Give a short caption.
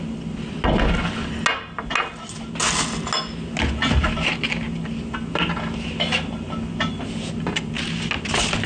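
A bowl and a plastic milk jug set down on a table, with a series of sharp clinks and knocks of dishes and cutlery.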